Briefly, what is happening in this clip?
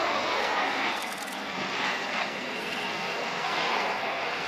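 Airbus A320 airliner's jet engines landing: a steady jet rush as it touches down and rolls out along the runway, swelling and easing a few times.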